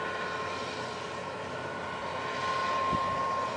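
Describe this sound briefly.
John Deere 230C LC excavator's diesel engine running while it digs, with a steady high whine throughout.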